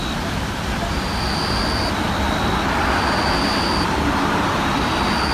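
A vehicle passing on the road: a rise and fall of tyre and engine noise that peaks in the middle. A faint high-pitched tone sounds for about a second every two seconds.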